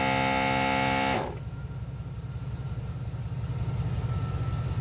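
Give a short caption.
MaxiTrac 12-volt portable air compressor running steadily to build the tank's pressure back up after the air impact wrench has drawn it down.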